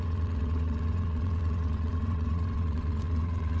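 2008 Polaris RZR 800's factory-rebuilt twin-cylinder four-stroke engine idling steadily, an even low drone with no changes in speed.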